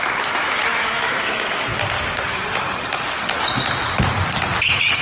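Table tennis ball clicking off the bats and table in a rally, sharp knocks that come more often over the last couple of seconds, with one heavier thump about four seconds in. Under it runs the steady background noise of a big hall with other tables in play.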